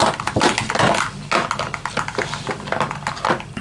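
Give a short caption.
Cloth rubbed over an inked rubber stamp to clean it: a run of irregular scrubbing and rustling strokes.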